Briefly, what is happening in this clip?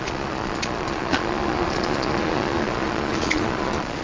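Charcoal grill sizzling and crackling, with scattered sharp pops over a steady hiss.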